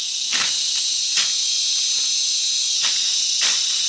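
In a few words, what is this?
machete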